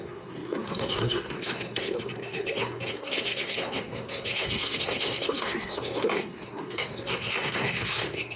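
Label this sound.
sandpaper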